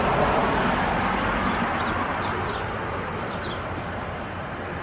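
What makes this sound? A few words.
traffic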